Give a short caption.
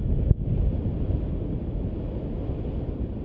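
Airflow buffeting the camera's microphone during a tandem paraglider flight: a steady low rumble.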